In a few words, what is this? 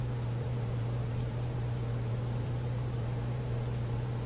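computer mouse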